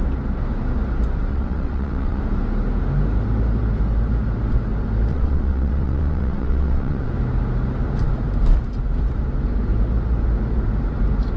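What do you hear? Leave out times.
A car driving: steady engine hum with tyre and road noise.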